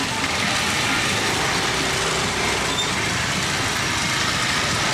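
Motorcycle engines running at low speed through a dense crowd, over a steady din of traffic.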